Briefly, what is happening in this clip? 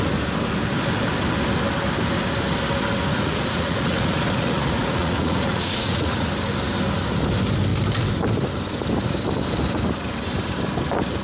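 Street traffic noise: car and motorbike engines and tyres passing.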